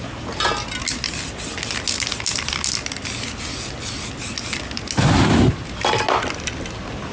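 Aerosol spray paint can sprayed in one loud blast lasting about half a second, five seconds in, followed by a shorter burst a moment later. Before that comes a run of quick clicks and crackles.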